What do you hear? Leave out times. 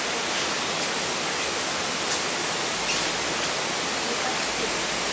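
Steady rushing of flowing water.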